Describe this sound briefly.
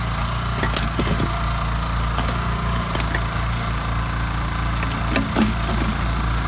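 Kellfri ATV backhoe's small engine running steadily while the bucket digs in the trench, with a few sharp knocks and clicks from the bucket and linkage.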